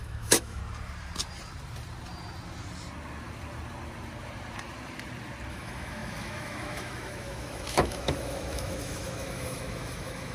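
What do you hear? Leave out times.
Hood latch of a 2010 Acura MDX being opened.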